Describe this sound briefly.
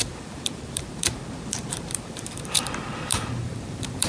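Lock pick working the pin tumblers of a small brass padlock held under tension.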